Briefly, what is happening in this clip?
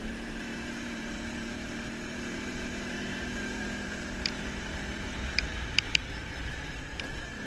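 ATV engine running steadily under way on a gravel trail, its note dropping away and picking back up a few times with throttle changes. A few sharp clicks and ticks cut through it.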